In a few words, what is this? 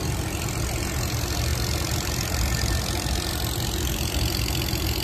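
air motor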